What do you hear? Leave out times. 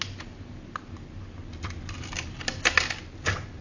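Irregular small clicks and taps of fingers handling a Sony Xperia Z5 Compact's metal midframe, with plastic protective film peeled off it and small metal parts fitted into the frame.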